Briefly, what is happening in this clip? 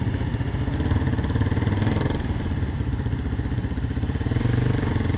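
Engine of a bike ridden slowly, running steadily at low revs.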